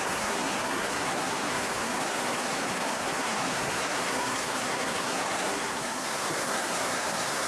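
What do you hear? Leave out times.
Small rocky mountain creek flowing over stones: a steady rush of water.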